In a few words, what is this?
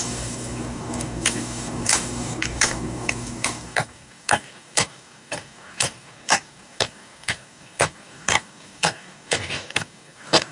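slime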